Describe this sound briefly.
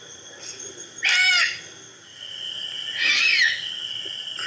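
Barn owl screeching.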